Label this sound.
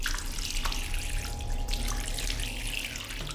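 water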